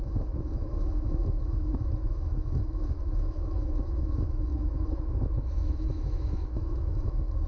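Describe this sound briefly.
Steady, loud rumble of wind and road noise picked up by a bicycle-mounted action camera on a moving road bike, with a few steady humming tones underneath.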